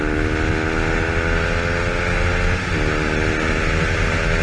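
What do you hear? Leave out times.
KTM Duke 125's single-cylinder four-stroke engine through an Arrow exhaust, pulled hard at full throttle on a top-speed run.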